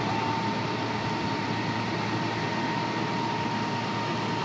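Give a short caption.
Fire truck running at a fire scene: a steady engine drone with a faint high whine that wavers slightly in pitch.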